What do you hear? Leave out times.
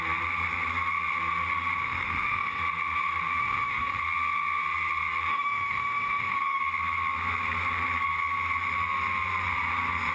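Quadcopter's electric motors and propellers running with a steady high whine, heard close up from a camera mounted on the frame.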